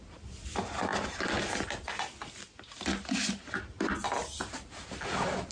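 Handling noise from packing a suitcase: fabric rustling and plastic toiletry bottles lightly knocking as they are slid into a mesh pocket, in short irregular bursts.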